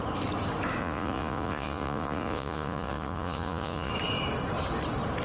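Wild birds calling: short, high chirps recurring every second or two over a faint steady background.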